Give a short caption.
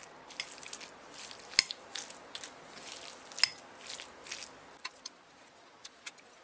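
Stainless-steel spoon and chopsticks mixing kimchi fried rice on a ceramic plate: irregular clinks and scrapes of metal on the plate.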